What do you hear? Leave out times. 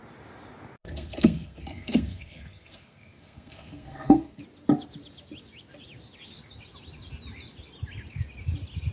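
A songbird singing a long run of quick, high chirps that step down in pitch, with a few scattered dull knocks before and under it.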